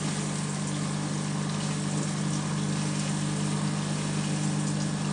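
Aquarium pump humming steadily with water trickling and bubbling in the tank, faint tiny ticks of bubbles over the top.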